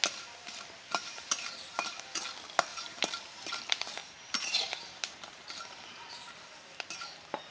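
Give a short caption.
Metal spatula stirring and tossing fried potato chips in a wok.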